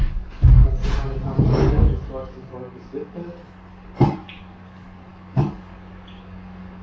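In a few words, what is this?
footsteps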